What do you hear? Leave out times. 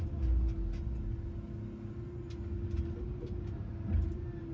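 Tigercat 822 feller buncher running steadily, heard from inside its cab, with a deep rumble and hydraulic whines that rise and fall as the boom and bar saw head are worked.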